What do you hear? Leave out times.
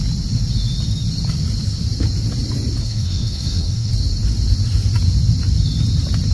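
Steady, faint chorus of insects chirping in the woods, over a low rumble.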